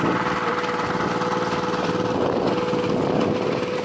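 Small engine-driven water pump running steadily with an even hum, pumping water out of a pond.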